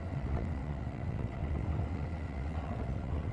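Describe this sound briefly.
Running noise inside a moving commuter train carriage.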